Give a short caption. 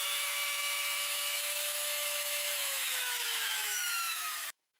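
A Bosch plunge router running at a steady whine while a pattern bit routes a dado in plywood.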